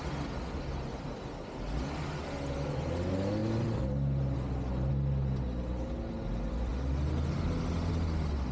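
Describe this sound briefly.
Jeep Wrangler's engine driving on sand dunes, revving up and down several times.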